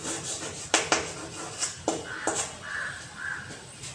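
Chalk writing on a chalkboard: sharp taps as the chalk strikes the board, with scratchy strokes between them. A few short calls sound in the background in the second half.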